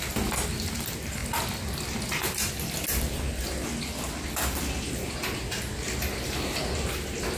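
Kittens lapping milk and eating from plastic plates, heard as faint, irregular wet clicks, about half a dozen of them.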